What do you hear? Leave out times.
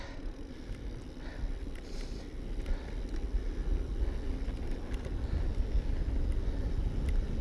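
Mountain bike running fast downhill on a dirt track: tyre noise and knocks from the bike under heavy wind buffeting on the microphone.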